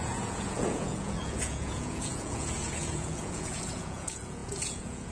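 Steady low rumble of a running motor vehicle engine, with water poured from a plastic dipper splashing over a dog a little after four seconds in.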